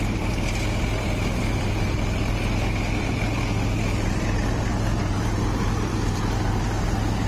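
Sonalika Tiger DI 55 tractor's diesel engine running steadily at about 1100–1200 rpm under heavy load, driving a straw reaper. A thin, high, steady whine fades out about four seconds in.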